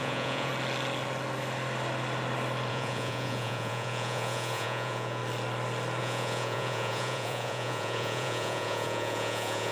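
Farm stock pulling tractor's engine running flat out under load as it drags a weight-transfer sled, one steady low drone with no change in pitch. Near the end the drone stops and the sound begins to die away: the throttle comes off as the pull ends.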